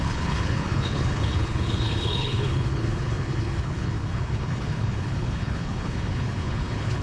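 Street traffic: scooter and motorbike engines running past close by over a steady low rumble.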